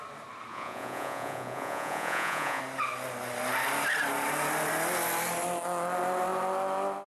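Fiat hatchback rally car's engine revving hard as the car accelerates, the note climbing and then held high, with some tyre squeal. The sound cuts off abruptly near the end.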